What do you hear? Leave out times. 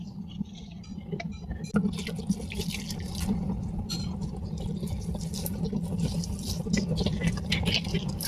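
A hand squishing and kneading wet rice-flour and sugar dough in a stainless steel pot as warm water is worked in.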